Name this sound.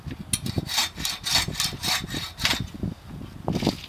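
buck saw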